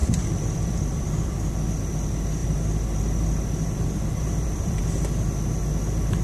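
Steady low hum of a crowded honey bee hive, bees buzzing around the box, with a thin steady high-pitched tone above it and a faint click or two.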